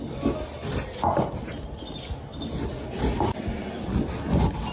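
Cleaver-style kitchen knife cutting through a lime and knocking on a wooden cutting board: a few separate knocks, the loudest a little over a second in.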